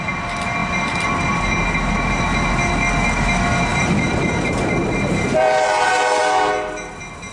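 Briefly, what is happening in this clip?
Diesel locomotive horn of an Iowa Northern freight train sounding two long blasts and a short one.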